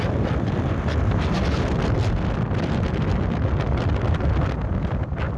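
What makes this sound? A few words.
wind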